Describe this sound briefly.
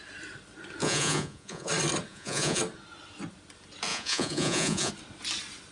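A hand scraping thick frost off the inside walls of a freezer.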